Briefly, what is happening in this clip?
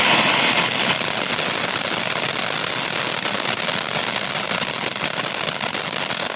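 Ground firework fountains from a Wolff 'Familie Juweel' compound.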